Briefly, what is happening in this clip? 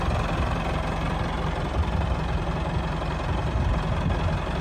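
Tractor engine running steadily.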